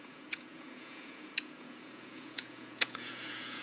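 A handful of short, sharp clicks, about five, irregularly spaced, over a quiet room, with a faint soft hiss starting near the end.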